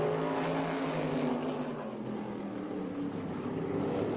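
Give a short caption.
Winged sprint-style race cars' engines racing past on a paved oval.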